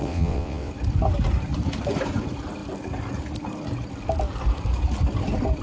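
Water lapping and slapping irregularly against the aluminium hull of a small fishing boat, over a faint steady low hum.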